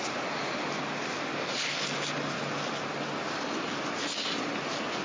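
Gloved hands handling a small soil-caked metal find: a few brief rustles and scrapes over a steady low hiss.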